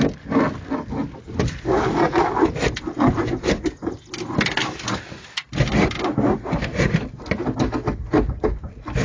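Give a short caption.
Metal putty-knife paint scraper pushed along a weathered wooden garage door, scraping off flaking white paint.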